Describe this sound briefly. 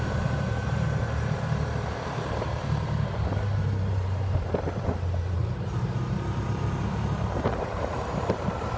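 Car driving slowly, its engine running with a steady low hum under the tyre and road noise.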